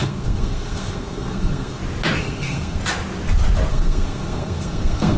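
Sharp knocks and clicks of hand plastering work, a trowel striking the mortar bucket and the wall, four of them spaced one to two seconds apart, with a dull thud near the middle.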